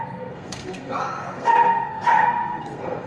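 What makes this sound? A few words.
dog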